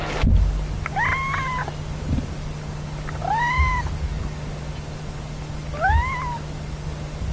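Domestic cat meowing three times, a few seconds apart, each call rising and then falling in pitch. A low thump comes just before the first meow.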